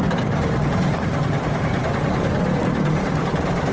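Mitsubishi Pajero Sport SUV engine running steadily at low revs as it crawls through deep mud.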